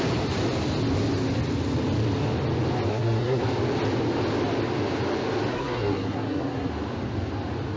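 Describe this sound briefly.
A pack of Promodified dirt-track race cars running hard together around the oval, their engines blending into one dense, steady engine noise.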